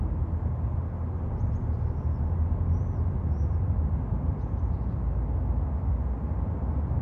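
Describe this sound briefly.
Steady low rumble of road traffic, swelling a little now and then, with faint high chirps of small birds scattered over it.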